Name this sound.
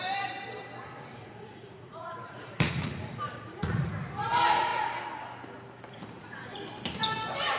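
volleyball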